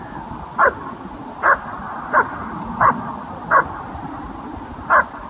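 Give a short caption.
A dog barking over and over.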